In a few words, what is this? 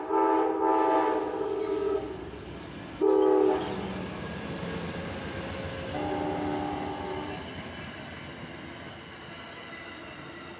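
train horn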